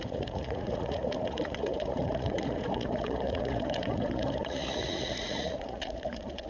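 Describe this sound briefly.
Underwater reef sound.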